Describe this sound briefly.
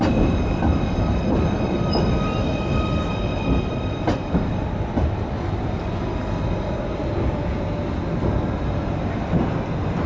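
Merseyrail Class 777 electric multiple unit running slowly into the platform, its wheels clicking irregularly over rail joints and points, with a steady high whine.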